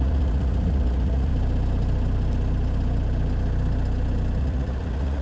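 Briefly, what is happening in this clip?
MEP-802A 5 kW military diesel generator set running steadily, warming up after a cold crank before any load is switched over.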